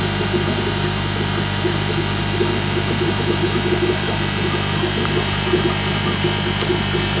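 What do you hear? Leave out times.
Steady electrical hum and buzz of running aquarium equipment.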